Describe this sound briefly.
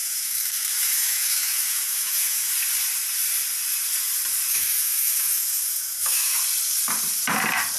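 Butter melting and sizzling in a hot frying pan.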